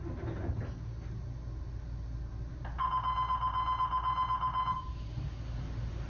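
An electric warning bell rings with a fast, even pulse for about two seconds, starting about three seconds in, over the steady low hum of a train standing at a station platform.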